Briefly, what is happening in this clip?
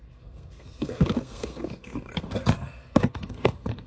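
A run of sharp knocks and clatters from things being handled, with the rustle of a handheld phone being moved.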